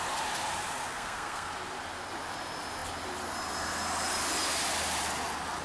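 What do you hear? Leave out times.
Boeing 787 Dreamliner's Rolls-Royce Trent 1000 turbofan engines at taxi power, heard from afar as a steady rushing noise.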